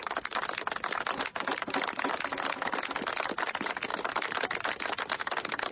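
Crowd clapping: a dense, irregular patter of many hands.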